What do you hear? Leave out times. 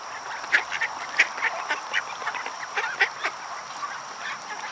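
A flock of mallard ducks quacking, with quick runs of short calls coming on and off throughout.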